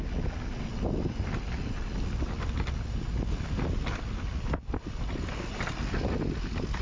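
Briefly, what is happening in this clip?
Wind buffeting the microphone while a mountain bike rolls over a rocky dirt trail, with many small knocks and rattles from the tyres and bike running through the steady rush.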